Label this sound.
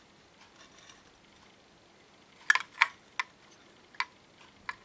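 chronograph handling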